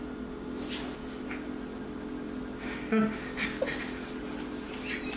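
A woman's short yelp of effort about three seconds in, with breathy huffs and scuffles around it during a thumb-wrestling struggle, over a steady low hum.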